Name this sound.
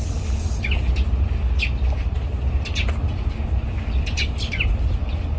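insects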